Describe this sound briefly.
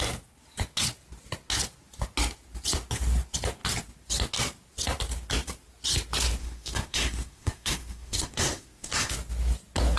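A deck of tarot cards being handled by hand: a faint, irregular run of quick card clicks and flicks.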